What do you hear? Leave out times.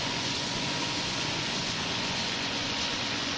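Diesel freight locomotives on eastbound BNSF trains working upgrade, a steady heavy roar of engines mixed with wheel and rail noise.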